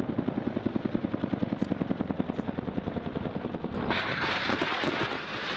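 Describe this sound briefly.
Rapid automatic gunfire in long bursts.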